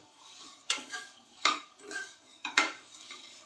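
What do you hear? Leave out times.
Metal spatula stirring and scraping vermicelli being fried in a metal kadhai, with a series of sharp clinks and scrapes against the pan.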